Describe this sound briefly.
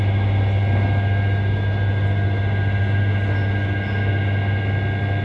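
Flywheel resurfacing lathe running steadily: an even electric-motor hum with a strong low drone and several faint steady whines above it.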